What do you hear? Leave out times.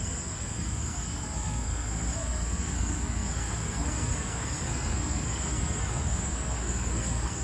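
Evening insect chorus, crickets trilling in one steady, unbroken high-pitched tone.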